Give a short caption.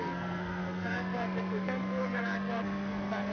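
Ford Focus WRC rally car's turbocharged four-cylinder engine heard from inside the cockpit at stage pace, held high through quick gear changes.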